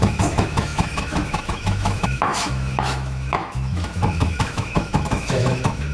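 Knife dicing fresh ginger in a quick, steady run of chopping taps, with a few harder knocks about halfway through and again near the end.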